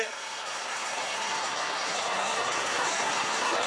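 A fishing boat's engine running steadily, heard as an even rushing hiss with no clear beat or tone. A man's drawn-out voice trails off at the very start.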